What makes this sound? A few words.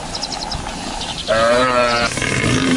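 buffalo calf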